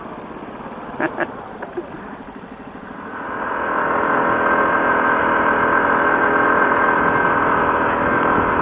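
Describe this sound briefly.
Yamaha ATV engine on snow tracks, running under way.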